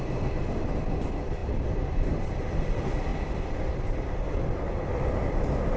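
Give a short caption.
Passenger train running along the track, heard from inside the carriage.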